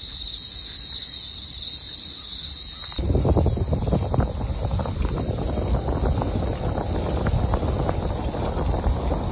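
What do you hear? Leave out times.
Steady, unbroken chorus of crickets and other insects in a late-summer field, with a few faint chirps beneath.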